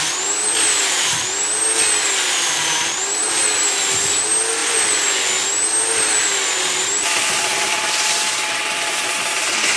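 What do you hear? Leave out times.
A small handheld disc sander whining as it sands cured resin inside a wooden bathtub.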